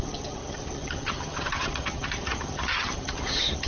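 Computer keyboard being typed on: a few scattered keystrokes, with a quick cluster about three seconds in, over a low steady hum.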